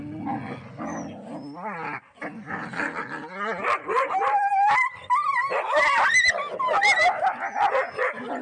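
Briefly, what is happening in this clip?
Several village dogs growling and barking as they scuffle.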